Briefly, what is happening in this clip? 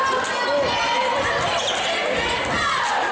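A basketball dribbling and bouncing on a hardwood gym floor, with steady unintelligible crowd chatter and shouts echoing through the gymnasium.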